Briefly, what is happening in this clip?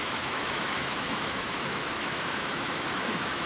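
Steady rain falling, an even hiss of many drops that holds at the same level throughout.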